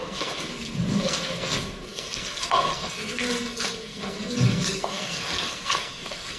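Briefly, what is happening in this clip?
Hands mixing and kneading a soft mash of boiled potato and shredded chicken in a bowl: wet squishing and mushing with irregular small clicks and knocks.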